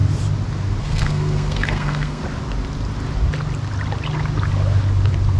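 Paddle strokes from a stand-up paddleboard dipping into lake water, with splashing and trickling in a few clusters over a steady low rumble.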